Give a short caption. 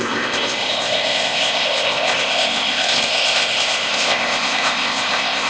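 Drill press running, its twist bit cutting through a steel plate with a steady grinding noise over the motor's hum.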